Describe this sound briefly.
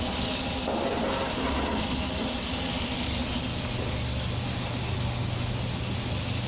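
Pieces of meat searing in hot oil in a skillet.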